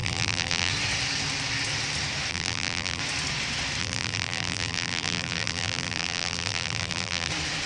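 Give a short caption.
Model freight train rolling past on model track.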